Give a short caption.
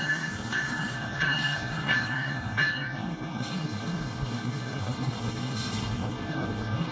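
NJ Transit ALP-46A electric locomotive standing close by, running with a steady low drone from its cooling blowers.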